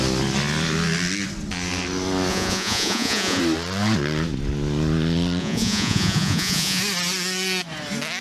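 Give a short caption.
Several motocross bikes racing, engines revving up and down through the gears as they pass, their pitch rising and falling repeatedly.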